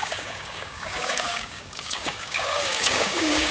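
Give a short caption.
People wading knee-deep through a muddy stream: legs splashing and sloshing through the water in irregular strokes.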